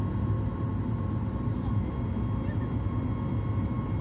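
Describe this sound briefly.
Steady cabin noise of an airliner in flight: a low, even engine drone and rush of air, with a faint steady hum above it.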